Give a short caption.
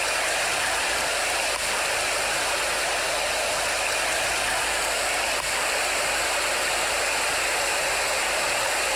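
Fast-flowing street floodwater rushing and churning in a flash flood: a steady, loud roar of water.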